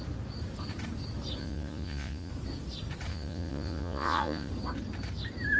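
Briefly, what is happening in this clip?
A few short animal calls over a steady low rumble.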